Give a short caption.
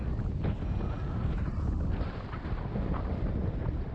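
Wind rushing over the microphone in flight under a paraglider, with a variometer giving short beeps at a few changing pitches, its climb signal.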